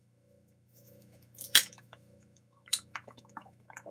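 Small plastic water bottle being handled and its cap twisted open: one sharp plastic crack a little under two seconds in, a second near three seconds, then a few light plastic clicks and crinkles as it is lifted to drink.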